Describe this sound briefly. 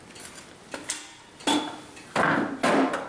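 A metal putty knife and a tube of construction adhesive being handled.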